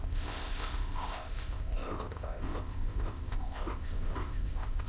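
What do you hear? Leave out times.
Close-miked eating: small bites and chewing of a soft yarn-ball-shaped dessert, with a steady low hum underneath.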